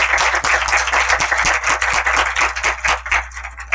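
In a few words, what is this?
audience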